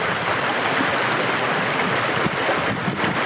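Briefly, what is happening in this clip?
Steady rushing of a small rocky upland stream running over stones and little cascades.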